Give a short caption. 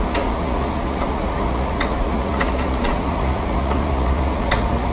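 Industrial sewing machine stitching thick leather slowly, stitch by stitch.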